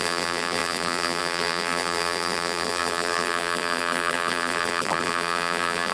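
Ford 7.3 Power Stroke turbo-diesel V8 idling steadily, with a single sharp click about four and a half seconds in.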